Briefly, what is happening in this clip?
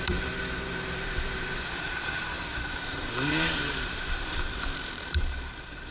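Snowmobile engine running at speed with wind rushing.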